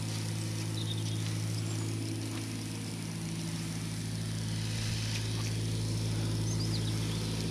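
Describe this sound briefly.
A steady low engine hum.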